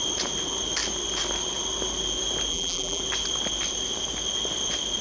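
Steady high-pitched insect chorus of several held tones, with scattered light clicks over it.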